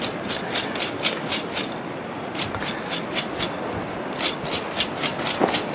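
Wire whisk raked quickly through a long-haired dog's snow-caked fur, scraping and knocking at balls of packed snow. The strokes come about five a second, in three runs with short pauses between.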